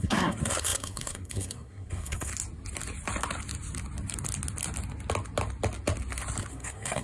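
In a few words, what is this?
cardboard box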